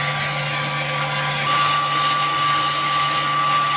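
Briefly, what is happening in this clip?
Electric starting fan of a wood gas generator running with a steady whine, drawing air through the generator so the wood fire warms it up toward making gas.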